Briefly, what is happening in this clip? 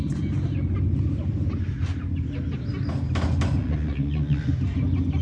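Hens clucking in a wire-mesh chicken coop, with sharp clicks and rattles as its door is tugged at and will not open, over a steady low rumble.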